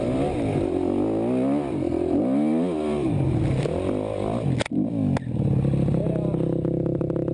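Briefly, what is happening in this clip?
Dirt bike engine revving up and down over and over.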